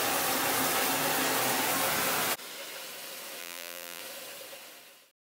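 Shower running: a steady hiss of spraying water. About two seconds in it drops suddenly to a quieter spray, which fades out about half a second before the end.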